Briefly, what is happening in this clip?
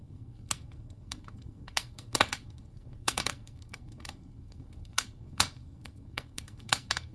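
Wood fire crackling in a fireplace.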